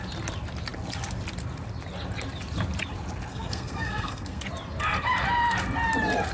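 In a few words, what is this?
rooster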